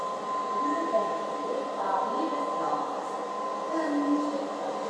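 Murmur of many indistinct voices over a steady background noise, with a thin steady tone running through it.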